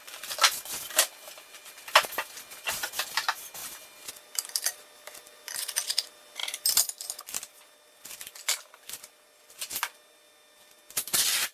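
Scattered clicks, knocks and clatter from sheets of solid-surface countertop material and a circular saw being handled on a workbench. Near the end comes a loud, brief ripping rush as masking tape is pulled off the roll. The saw is not running.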